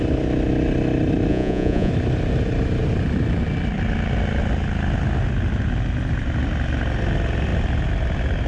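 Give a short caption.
KTM 1290 Super Adventure S's V-twin running through a Remus 8 exhaust while riding on the open road.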